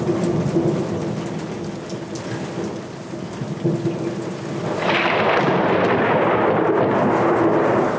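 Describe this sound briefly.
Thunderstorm with steady heavy rain and repeated rolls of thunder.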